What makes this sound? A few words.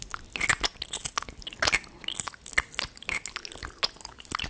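hairbrush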